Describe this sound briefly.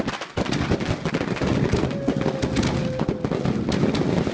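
Consumer ground fireworks, spark fountains and firecrackers, crackling and popping in a dense, unbroken stream of rapid sharp cracks.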